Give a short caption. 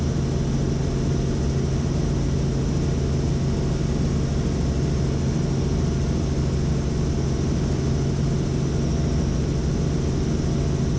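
Helicopter in flight: the steady, unchanging noise of its engine and rotor, dominated by a strong low hum.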